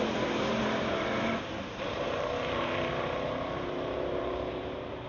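Muscle car engines at full throttle on a drag strip. There is a brief dip in level about one and a half seconds in, then the engine note carries on and slowly fades as the cars pull away down the track.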